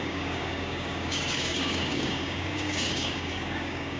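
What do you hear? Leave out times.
Diesel engines of construction machinery, a tracked excavator and a crane, running steadily with a low drone.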